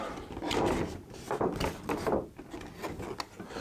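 Large cardboard Funko Pop box being opened by hand: cardboard and its plastic insert rubbing and sliding against each other, with a few sharp knocks and clicks.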